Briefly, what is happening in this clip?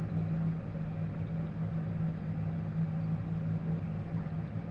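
John Deere tractor engine heard from inside the cab, running steadily under load while plowing snow, with a deep, even drone.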